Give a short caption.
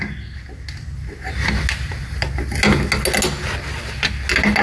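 Sharp metallic clicks and clinks of a 17 mm wrench on the steel fuel-line nuts of a diesel fuel injection pump, coming in scattered clusters of quick ticks.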